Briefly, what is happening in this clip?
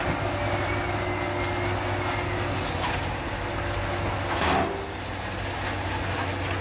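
Heavy earthmoving machinery working: a steady diesel engine drone, with a few sharp clanks scattered through it.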